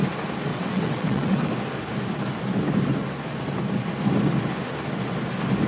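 Rain drumming on a car's roof and windscreen, heard from inside the cabin: a steady, low rushing noise without break.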